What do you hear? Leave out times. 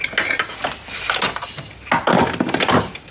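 Hand-tool work in an engine bay: irregular clicks and metal clinks of a ratchet spanner working a nut under a plastic intake manifold.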